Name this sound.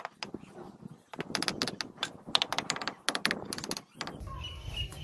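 trowel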